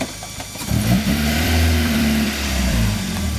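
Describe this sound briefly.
Toyota Corolla AE86 engine idling.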